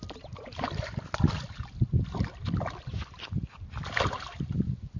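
A hooked fish splashing and thrashing at the water's surface as it is played on a rod, in irregular sloshes with stronger splashes about half a second in and again near the end.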